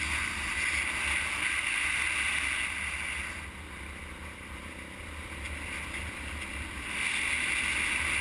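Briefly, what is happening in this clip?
Steady rush of wind on the microphone and tyre noise on asphalt from a moving vehicle.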